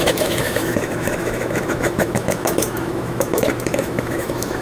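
Metal measuring spoon scooping baking powder from its container: faint, scattered small clicks and scrapes, a few more in the middle seconds.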